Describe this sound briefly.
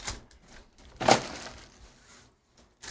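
Trading-card pack wrapper being handled and torn open by hand.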